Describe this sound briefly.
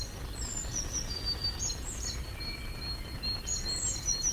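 Songbirds singing.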